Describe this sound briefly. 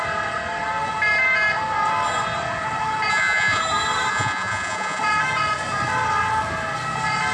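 Many ambulance sirens sounding at once and overlapping: some alternate back and forth between fixed pitches, others wail in rising and falling glides, over steady traffic noise.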